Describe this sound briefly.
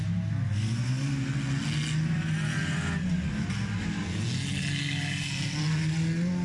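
Engines of wreck-race cars racing on a dirt track, revving hard and rising and falling in pitch.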